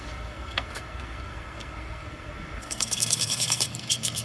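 A small spoon stirring colorant into soap batter in a small cup: after a few faint clicks, rapid, even scraping strokes start about three seconds in.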